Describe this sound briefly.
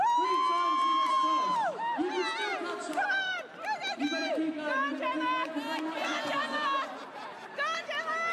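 Crowd of spectators cheering and shouting, many voices overlapping.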